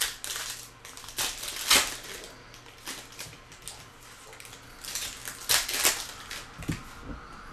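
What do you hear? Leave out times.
Foil trading-card pack wrappers being crinkled and torn open by hand, in a run of irregular sharp crinkling rustles.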